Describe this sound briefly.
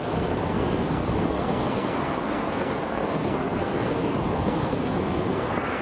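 Steady, loud wind rushing over the microphone of a camera mounted on a tandem hang glider in flight.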